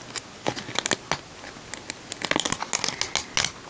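A sheet of silver peel-off stickers being handled while a sticker is picked off it: scattered small crackles and clicks, a few at first, then a quick run of them in the second half.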